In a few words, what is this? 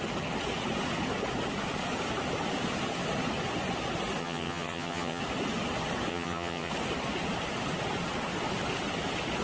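stream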